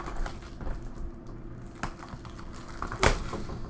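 Clear plastic shrink wrap being torn off a trading-card box and crumpled in the hands, crackling irregularly, loudest a little after three seconds in.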